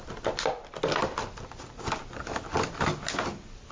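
Thin clear plastic packaging crinkling and crackling as hands pull it open, in irregular sharp crackles that thin out near the end.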